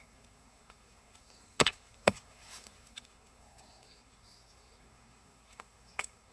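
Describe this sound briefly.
Hatchet chopping a wooden pole resting on a log.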